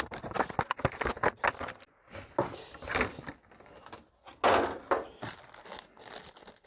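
Clear plastic packaging crinkling and rustling in hands as an anime figure is unwrapped, with irregular sharp crackles and louder rustles about one and a half and four and a half seconds in.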